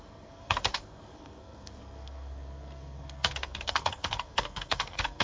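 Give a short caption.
Typing on a computer keyboard in short bursts.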